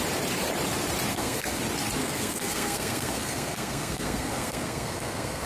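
Fast-flowing stream water rushing over rocks, a strong current, as a steady hiss that fades slightly, with a few light clicks.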